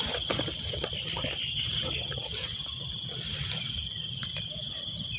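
Steady, high-pitched chirring of crickets, with a few faint clicks and rustles of footsteps in the grass.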